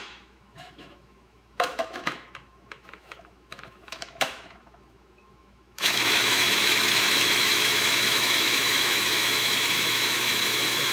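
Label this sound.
food processor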